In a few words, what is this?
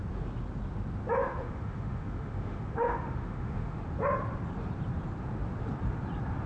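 dog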